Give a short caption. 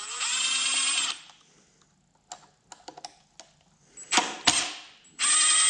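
Milwaukee cordless power driver whirring in three short runs as it backs out the three screws holding the air cleaner base, with short clicks and knocks between runs.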